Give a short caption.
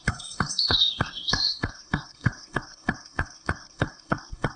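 Small birds chirping.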